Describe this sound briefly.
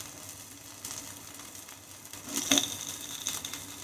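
Paneer frying faintly on an iron tawa, with steel spatulas scraping.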